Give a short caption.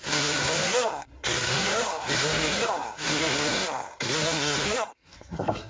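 Electric impact wrench running on a truck's wheel nuts.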